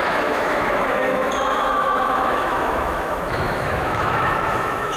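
Echoing sports-hall sound of an indoor futsal game in play: distant ball contacts and footsteps on the wooden floor, with three short, faint, high squeaks.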